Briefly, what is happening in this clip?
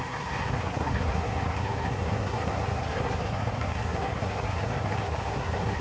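Volkswagen Brazil Kombi's water-cooled four-cylinder engine idling steadily, with an even low pulse.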